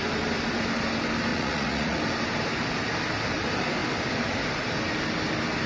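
Steady machine noise from a roll-to-roll film coating and drying line running: an even drone with a faint low hum whose pitch shifts slightly partway through.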